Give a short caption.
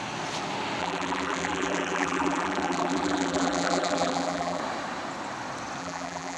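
A vehicle passing by.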